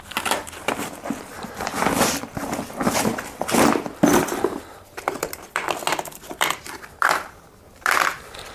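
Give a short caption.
Handling noise from a water-resistant fabric duffel bag and the gear packed in it: irregular rustling and crinkling of the bag material, with scattered light knocks and clicks as items are moved.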